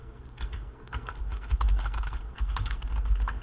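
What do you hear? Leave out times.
Computer keyboard typing in irregular bursts of keystrokes with short pauses, a low thudding underneath the clicks.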